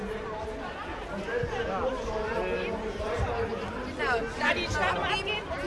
Hauptstr., Oldenburg - Brunnenlauf, preparation for public marathon
preparation for the Brunnenlauf, a public annual marathon, kids run will start soon.
(Sony PCM D50, Primo EM172)